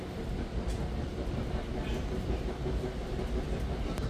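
Steady low rumble heard from inside a passenger rail car as the train runs.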